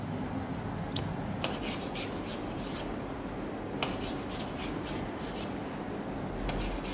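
A kitchen knife scraping over a thin fried egg sheet on a steel-topped cutting board in several runs of short strokes, with a couple of sharp clicks.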